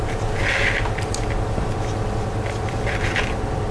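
Soft rustles and light gritty scrapes of hands handling a small plastic pot of sandy, pumice-rich cactus potting mix, a few brief touches over a faint steady hum.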